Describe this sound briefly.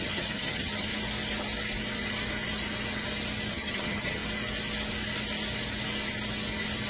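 Steady sizzle of food frying in a pan on the stove, with a faint steady low hum underneath.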